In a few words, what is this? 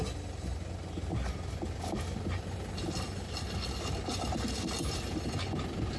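tractor engine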